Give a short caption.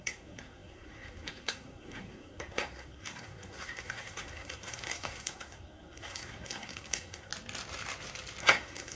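Product packaging being handled and opened: crinkling and tearing of paper and plastic, with scattered sharp clicks and knocks.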